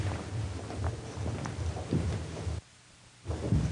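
Low rumbling thumps and rustles picked up by the microphone as the speaker moves, with a brief drop to near silence about three quarters of the way through.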